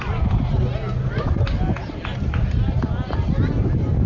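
Several voices shouting and cheering over one another, spectators and players yelling while a batted ball is in play at a youth baseball game, over a low steady rumble.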